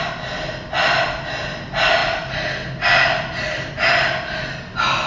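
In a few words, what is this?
breathing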